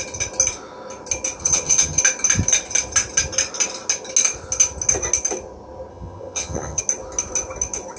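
Metal spoon stirring water in a drinking glass, clinking rapidly against the glass wall, with two short pauses.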